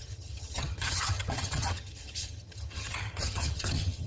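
A deck of oracle cards being shuffled by hand: quiet, irregular soft slaps and rustles of the cards against each other.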